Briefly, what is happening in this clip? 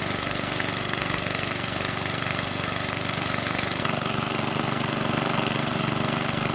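Small engine-driven water pump running steadily at working speed, pumping water out of a pond.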